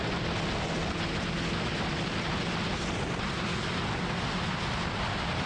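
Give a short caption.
Yamaha VMAX 1700's V4 engine running steadily at highway cruising speed, heavily covered by wind rush buffeting the microphone.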